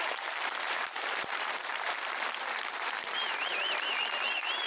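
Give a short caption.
Large concert audience applauding steadily.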